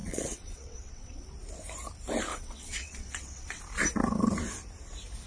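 Dogs growling in short throaty bursts while tussling, three times, the longest and loudest about four seconds in.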